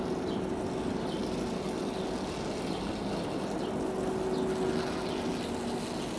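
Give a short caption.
Garden hose spraying a jet of water onto the condenser coil and mesh grille of a switched-off window air conditioner, a steady hiss and splatter of water on metal, washing out the dust that clogs the coil. A faint steady hum runs underneath.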